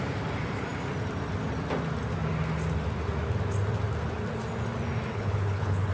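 Steady outdoor background noise with a low, wavering hum underneath, and one faint click about one and a half seconds in.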